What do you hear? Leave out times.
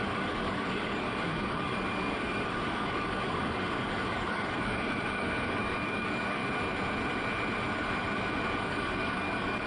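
Steady flight-deck noise of a Fokker 100 in flight: an even rush of air mixed with the hum of its Rolls-Royce Tay turbofans and a few constant high whine tones, unchanging throughout.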